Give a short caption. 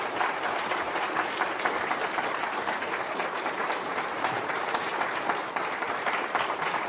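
Audience applause.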